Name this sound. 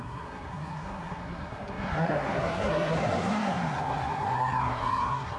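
siren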